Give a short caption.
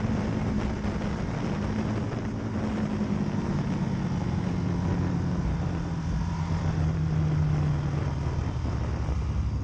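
Motorcycle engine heard from the bike while riding, under heavy wind noise.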